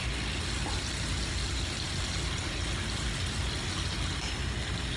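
Tap water running steadily into a sink, with a couple of faint clicks.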